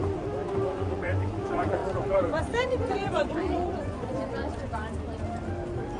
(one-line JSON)
{"title": "Charles Bridge", "description": "recording of soundwalk across the bridge by Peter Cusack.part of the Prague sounds project", "latitude": "50.09", "longitude": "14.41", "altitude": "177", "timezone": "Europe/Berlin"}